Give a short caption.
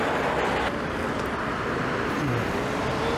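Wind and road noise on a moving electric scooter.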